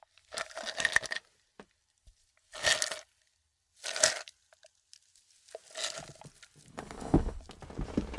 Sound effects > Objects / House appliances
ice bottle cup
bottle, cup, foley, glass, ice, pour, pouring, water, waterdrop